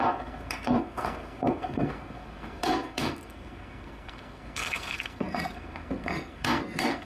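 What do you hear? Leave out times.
Water trickling from a clay jug over a stone held in the hands, with small drips and splashes.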